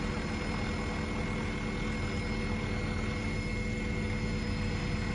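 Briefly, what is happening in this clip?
Steady engine drone with a constant high whine, as heard aboard a helicopter filming from overhead.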